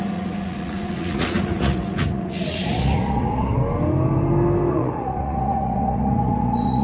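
Inside a Solaris Urbino 12 III CNG city bus, a few knocks and a pneumatic air hiss come about one and a half seconds in. Then the Iveco Cursor 8 gas engine and Voith automatic gearbox pull away, with a whine rising in pitch until an upshift about four and a half seconds in, and run steadily after it.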